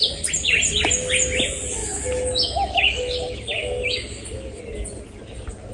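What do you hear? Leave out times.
Wild birds chirping and calling: many short, high chirps overlapping one another throughout, with a few held lower whistled notes.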